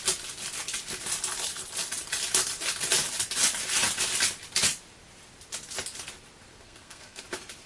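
Sheets of card stock being rummaged through and leafed over by hand: a dense run of crisp paper rustles and clicks for about five seconds, then only a few scattered ones.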